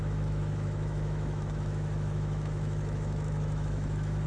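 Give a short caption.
Fishing boat's engine running loud and steady.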